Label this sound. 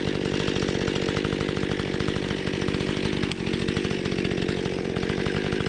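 chainsaw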